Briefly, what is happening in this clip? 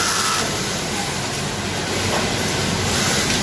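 Brother twin-needle lockstitch sewing machine stitching a shirt collar band. It runs in a couple of short bursts.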